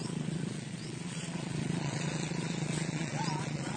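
A steady low hum, like a distant engine running, with a few faint high chirps over it.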